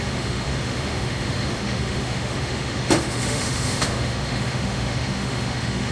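Industrial sewing machine with its motor humming steadily. About three seconds in there is a sharp click, then roughly a second of stitching.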